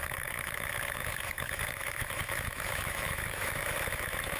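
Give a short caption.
Light aircraft's piston engine and propeller running in cruise flight, under loud wind rush over a camera mounted outside in the slipstream.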